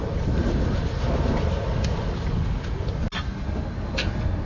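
Steady low rumbling background noise at a street food stall. It cuts out for an instant about three seconds in, and a few light clicks come near the end.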